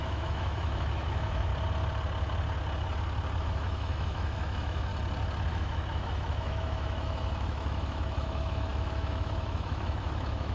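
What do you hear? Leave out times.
International 4300 dump truck's MaxForce DT diesel engine idling steadily.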